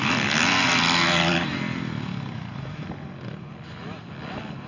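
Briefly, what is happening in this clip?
Motocross dirt bike engines revving hard on a track, the pitch repeatedly climbing and dropping as riders work the throttle and shift through the gears. Several bikes are heard passing and overlapping.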